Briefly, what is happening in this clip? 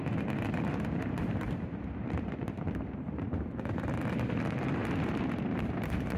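Fireworks finale.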